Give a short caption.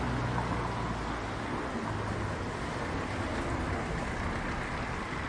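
A motor vehicle passing by.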